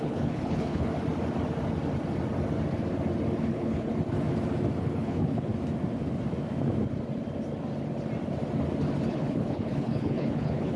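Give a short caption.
Inside a Volvo B9TL Enviro400 double-decker bus under way: its straight-six diesel engine drones steadily, with road and body noise throughout.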